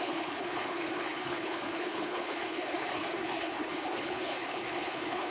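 John Deere 210G excavator's diesel engine idling steadily.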